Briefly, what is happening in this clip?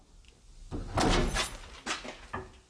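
A round metal doorknob on a wooden door being turned and rattled, with small clicks.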